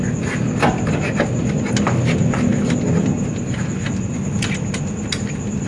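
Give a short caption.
Hand-tool work.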